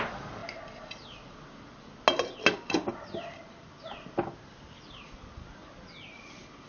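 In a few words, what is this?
pot lid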